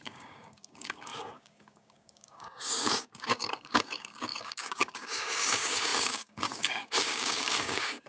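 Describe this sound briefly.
Close-miked eating of spicy instant ramen noodles and soft tofu: several long, loud slurps of noodles and broth with chewing and small clicks between them.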